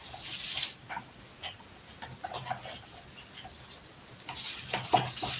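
Raffia being wound around a young pine branch by hand: soft rustles near the start and again near the end, with scattered faint ticks between them.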